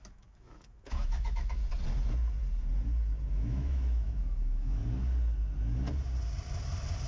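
Toyota 22R-series four-cylinder engine started after a water pump replacement and coolant refill: a second of quiet clicking, then it catches suddenly and runs, the revs rising and falling before it settles into a steadier idle about six seconds in.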